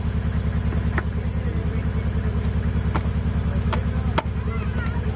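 A steady low engine drone with an even pulse of about nine beats a second, like a motor idling close by. A few sharp clicks and a knock sound over it as the plastic transmission filter is handled into place.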